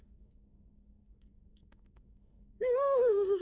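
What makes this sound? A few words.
human voice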